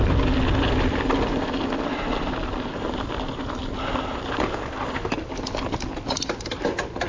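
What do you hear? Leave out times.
Mountain bike riding fast down a dirt and gravel track: wind on the microphone and tyres rolling over loose stones.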